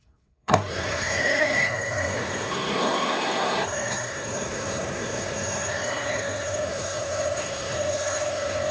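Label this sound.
vacuum cleaner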